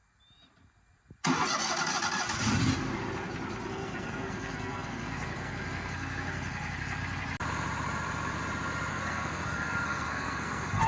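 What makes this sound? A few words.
engine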